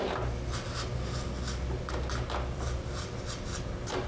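Razor blade trimming excess cured carbon fiber patch material off a landing gear leg: faint scratchy scraping and cutting strokes, with a sharper click at the start and another about four seconds in.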